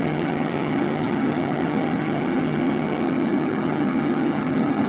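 Steady whooshing machine noise, like a fan running, with a faint light tick near the end.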